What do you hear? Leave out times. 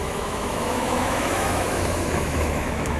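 A car passing on the street.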